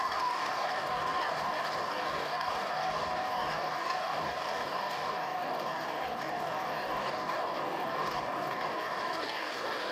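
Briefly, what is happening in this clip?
Two 775 DC motors driving a 3D-printed twin-screw pump through plastic spur gears, running unloaded with no hoses fitted.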